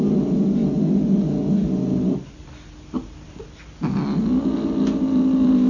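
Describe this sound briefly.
Scottish fold cats mating: two long, low, drawn-out yowls.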